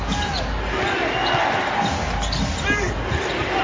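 Basketball dribbled on a hardwood court during live play, with scattered short strikes over the steady hum of a large hall.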